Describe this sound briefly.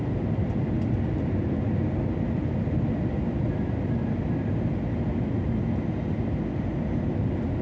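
Steady cabin noise of an Airbus A320 airliner on approach: engine and airflow rumble heard from inside the passenger cabin, with a faint steady high whine.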